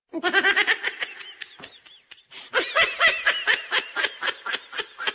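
A person laughing in two bouts: a burst starting about half a second in, then after a short pause a longer run of quick, regular laughs that tails off near the end.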